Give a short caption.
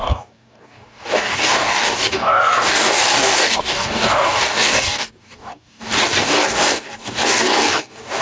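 Christmas wrapping paper crinkling and rustling as it is handled around a gift box.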